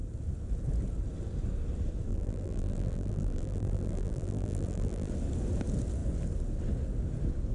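Storm wind buffeting the microphone, a loud, steady low rumble.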